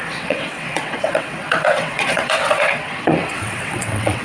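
Wooden spoon stirring freshly added curd into a thick curry in a stainless steel pot, clicking and knocking against the pot's side in a run of light taps, busiest in the middle, with one duller knock about three seconds in.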